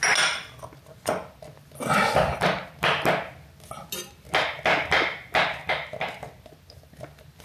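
Steel cup-type oil filter wrench clinking and scraping as it is handled and fitted over a motorcycle's spin-on oil filter. There is a sharp metallic clink under half a second in, then a string of short scrapes and rattles.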